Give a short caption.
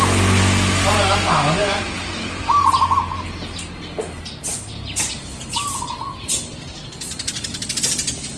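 Zebra dove cooing.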